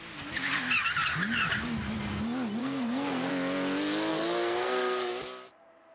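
Tyres squealing as a Porsche 911 race car corners hard, its flat-six engine wavering in pitch with the throttle, then revving up steadily. The sound cuts off sharply near the end, and a quieter car engine is heard approaching.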